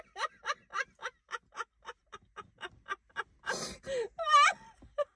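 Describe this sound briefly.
Two women laughing helplessly.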